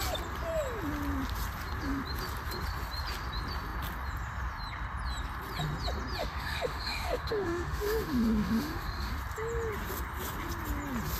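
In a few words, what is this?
dog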